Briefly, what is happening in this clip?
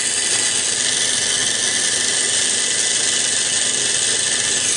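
Small electric motor whirring steadily with a high-pitched whine, running off a homemade Peltier thermoelectric generator.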